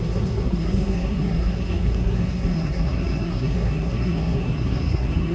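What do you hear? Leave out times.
A helicopter's engine and rotor heard from inside the cabin in flight: a steady drone with a constant whine over a low rumble.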